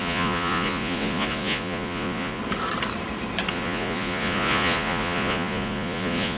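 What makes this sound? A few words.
clicks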